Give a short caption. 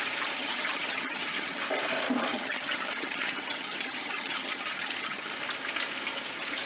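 Battered porgy deep-frying in a skillet of hot oil.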